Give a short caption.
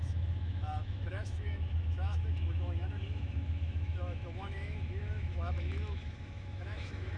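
People talking off to the side over a loud, steady low rumble that is the strongest sound throughout.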